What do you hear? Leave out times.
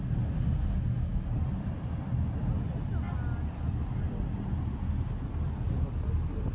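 Passenger ferry's engine running with a steady low rumble under way, with the churning wash of its propeller behind it.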